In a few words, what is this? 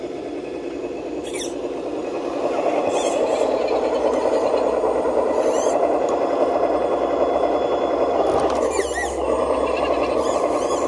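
RC crawler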